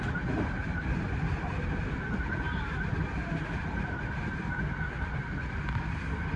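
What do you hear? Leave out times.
Odakyu 3000 series electric train running along the line, heard from behind the driver's cab: a low rumble of the running gear under a steady high whine that drifts slightly up in pitch.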